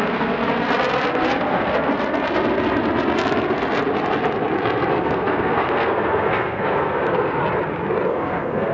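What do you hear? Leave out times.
Two F-15J fighter jets with their Pratt & Whitney F100 turbofans making a high-speed formation pass and pitch-out break.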